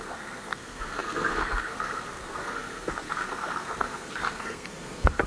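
Shallow sea water sloshing and splashing around the camera, with small clicks and one sharp knock about five seconds in.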